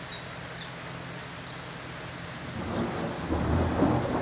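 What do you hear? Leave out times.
Steady rain falling on wet pavement and gravel.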